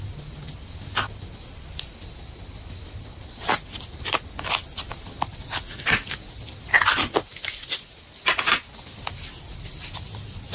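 Sharp plastic clicks and snaps as a small plastic pot of modelling clay is handled and its lid popped open, a cluster of them through the middle with the loudest a little past halfway, amid faint handling of soft clay.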